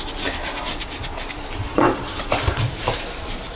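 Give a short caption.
Fine table salt rubbed between fingers and sprinkled onto raw pike fillets on a wooden cutting board.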